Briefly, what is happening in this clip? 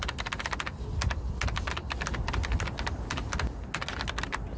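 Computer keyboard typing.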